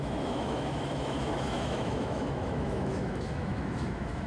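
Electric tram running along the track, heard from inside the passenger car: a steady rumble of wheels on rail, with a faint high tone for the first couple of seconds.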